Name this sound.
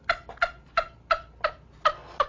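laughter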